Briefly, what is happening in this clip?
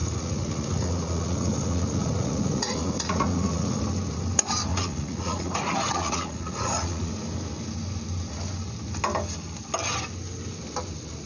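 Hot oil sizzling in a kadhai as sweet wheat-flour pua deep-fry, with a steel ladle clinking and scraping against the pan as the fried ones are lifted out.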